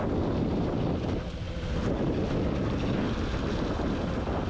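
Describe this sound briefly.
Motorcycle engine running under way over a steady low rush.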